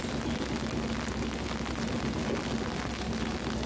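Steady rain falling on the tracks, with the low steady hum of the diesel-powered replica Botchan train's engine running as the train moves slowly.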